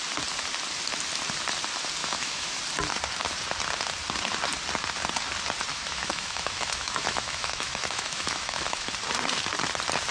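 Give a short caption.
Steady rain falling on a tarp and the forest floor, many separate drops heard as fine ticks.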